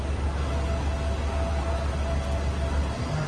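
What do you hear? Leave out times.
Diesel train engine idling.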